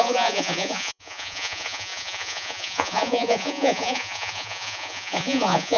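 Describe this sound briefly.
Potatoes and vegetables frying in hot oil in a wok, sizzling while a metal spatula stirs them.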